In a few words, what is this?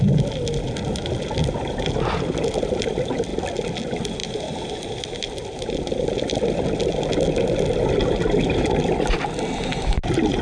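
scuba bubbles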